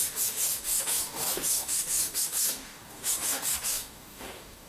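Hand wet-sanding a plastic car headlight lens with a sanding pad, quick back-and-forth scrubbing strokes about four a second, done to take off the yellowed surface. A short pause just before three seconds in, a brief second run, then the sanding stops about four seconds in.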